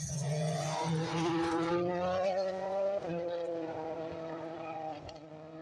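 Citroën C3 rally car accelerating hard out of a gravel hairpin. The engine's pitch climbs and is loudest about two seconds in, breaks off briefly a little after three seconds, then runs on steadily and fades as the car drives away.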